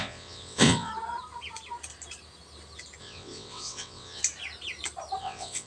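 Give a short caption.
Small birds chirping over and over, high and thin.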